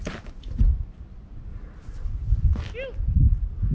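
Footsteps and camera-handling noise on a dry, rocky dirt trail, uneven and scuffing, with a sharp knock about a second in and a short high chirp near the three-second mark.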